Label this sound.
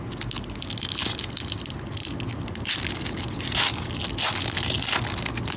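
foil wrapper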